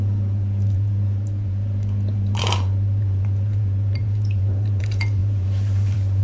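A short slurp through a drinking straw about two and a half seconds in, over a steady low hum, with a few faint clicks a little later.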